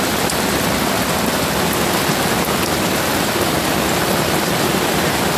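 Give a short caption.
Steady rain falling and pattering on an umbrella overhead, an even hiss with a few faint ticks.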